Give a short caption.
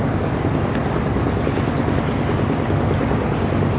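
Steady low hum of a boat's engine running, over an even wash of harbour water noise.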